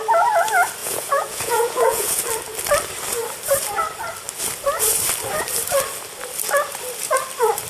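A pack of hunting dogs baying and yelping over and over, giving tongue as they work a wild boar, with brush rustling against the camera now and then.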